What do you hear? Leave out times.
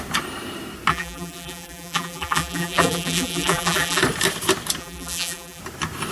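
Irregular plastic clicks and taps from JBL Tune 510BT headphone ear cups being handled and pried open with a small screwdriver.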